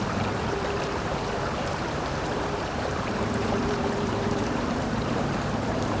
Lithuania, Utena, river and city hum